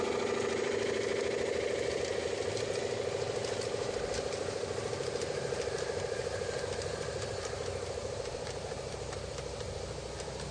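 G-scale model diesel locomotive and its train running past on garden track: a steady mechanical hum with a rapid flutter, loudest a second or two in and fading as the train moves away, with light clicks from the wheels on the rails.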